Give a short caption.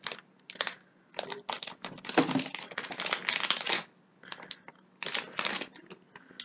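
Shiny plastic Shopkins blind-pack wrapper crinkling in a child's hands as it is opened.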